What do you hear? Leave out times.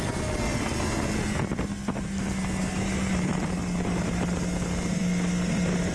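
Yamaha sport motorcycle's engine running hard at high, fairly steady revs, heard from on board, with wind rushing over the microphone. The engine's pitch steps down and climbs back up a few times as the rider shifts and eases off for corners.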